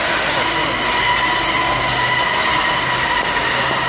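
A London black cab pulling in, with a steady high-pitched whine held over the traffic noise.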